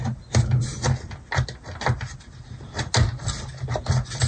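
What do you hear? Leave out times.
HO-scale Mantua GP20 model diesel locomotive being run on the track by hand, its small electric motor humming low in stops and starts.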